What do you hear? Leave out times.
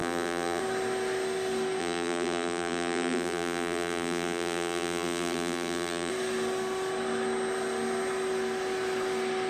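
A machine running steadily, with a constant mid-pitched whine over a low hum that fades in and out.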